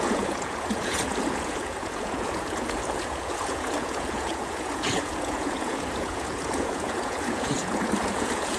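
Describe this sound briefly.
River water flowing and rushing steadily, with a few faint, brief splashes now and then.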